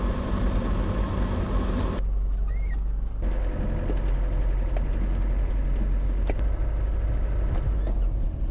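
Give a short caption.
Old Land Rover Defender running, a steady low engine drone with road noise.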